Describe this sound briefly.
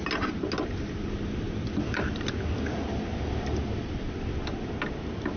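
Hand tools and wiring being handled at an air conditioner's high-pressure switch.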